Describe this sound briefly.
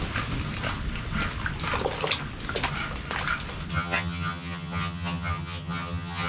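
Wet squelching and slapping of hands kneading and rubbing a large raw octopus in a steel bowl to strip off its slime, in many quick irregular squishes.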